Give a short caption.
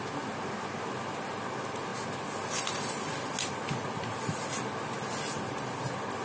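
A sheet of paper rustling and rubbing under the hands as it is folded in half and the crease pressed flat.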